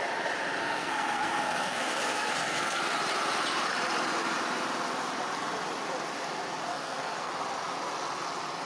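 Steady outdoor background hiss that swells to a peak about two and a half seconds in and then fades back.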